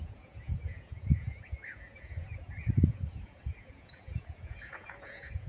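A steady high-pitched chorus of insects, with scattered short bird chirps over it and a few soft low thumps.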